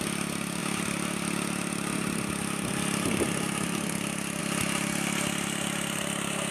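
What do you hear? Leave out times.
Small gasoline engine of a portable concrete vibrator running steadily at constant speed, driving the vibrator's flexible shaft during a concrete pour.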